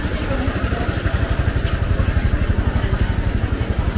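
A small motorcycle engine running close by: a fast, even low pulsing that grows louder about halfway through and eases a little near the end.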